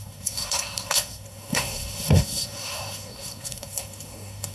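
Hands handling a spool of ribbon: a few light clicks and taps, with one louder knock about two seconds in.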